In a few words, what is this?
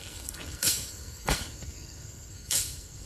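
hoe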